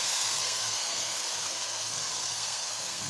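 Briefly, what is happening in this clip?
Rice and diced carrots and corn frying in hot oil in a metal pot: a steady sizzling hiss that gradually fades.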